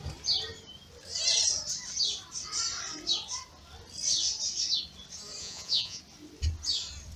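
Newborn kittens mewing in short, high-pitched squeaks that fall in pitch, repeated over and over. A low rumble of the camera being handled comes in near the end.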